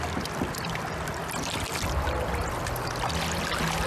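River water sloshing and trickling around a landing net dipped in the current, with scattered small splashes.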